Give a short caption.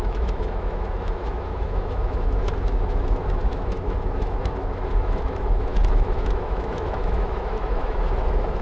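Jeep Wrangler Unlimited Overland driving at a steady speed: engine drone under a deep, continuous rumble of road and wind noise.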